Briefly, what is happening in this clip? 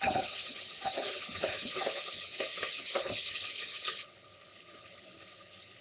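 Chopped onion, green chili and garlic hitting hot mustard oil in a pot.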